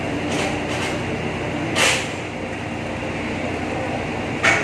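Steady workshop hum with a few short noisy bursts from work under a motorcycle during an oil change: two faint ones early, the loudest about one and a half seconds in, and a sharp one near the end.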